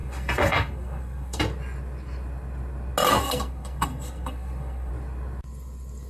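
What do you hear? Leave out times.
Kitchen clatter of cookware: a few short clinks and knocks over a low steady hum.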